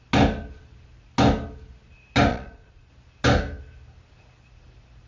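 Five sharp knocks about a second apart, each with a short ringing tail.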